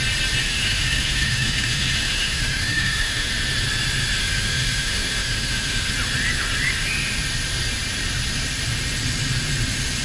鳳儀橋, 大溪區承恩路 - little village
little village, Bird call, Cicada cry, Traffic sound